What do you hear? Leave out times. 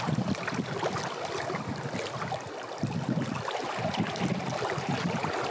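Small wind-driven lake waves lapping and splashing against shoreline rocks in uneven washes, with gusts of wind buffeting the microphone.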